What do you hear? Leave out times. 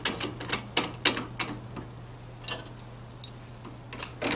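A drill bit being handled and fitted into a drill press's chuck by hand, making a run of small metallic clicks and rattles.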